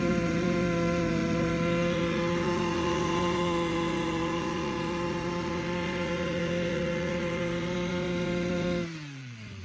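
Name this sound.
brush cutter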